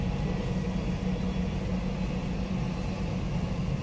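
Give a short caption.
Dubai Metro train running at speed, heard from inside the carriage: a steady rumble of the wheels on the rails with an even hum.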